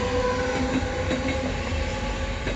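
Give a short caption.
České dráhy double-deck electric passenger train passing and moving away.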